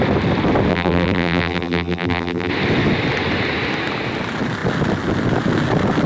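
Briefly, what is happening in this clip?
Steady rush of floodwater pouring over a dam spillway, with wind buffeting the microphone.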